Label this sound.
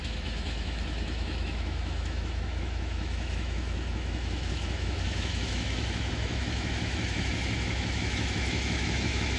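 diesel locomotive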